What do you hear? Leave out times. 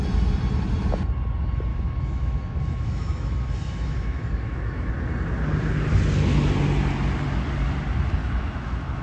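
Freight train with diesel locomotives rolling past: a steady low rumble of engines and wheels on rail.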